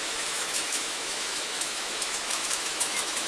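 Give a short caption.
N gauge model trains running on the layout's track: a steady, fine crackling hiss, like rain, from small metal wheels on the rails.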